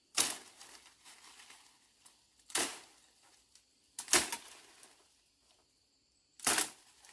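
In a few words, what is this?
machete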